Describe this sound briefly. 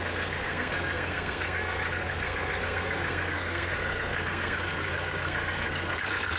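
Stationary diesel engine powering a band sawmill, running steadily with no cut under way.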